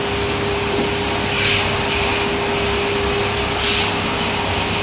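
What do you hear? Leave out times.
Steady machine hiss with a held hum.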